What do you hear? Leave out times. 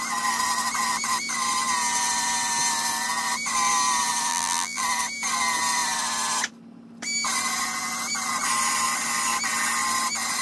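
An angle grinder grinding rusted steel on a car's wheel-arch lip.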